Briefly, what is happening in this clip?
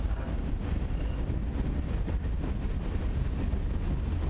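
Freight train cars rolling past, a steady low rumble of steel wheels on the rails that does not let up.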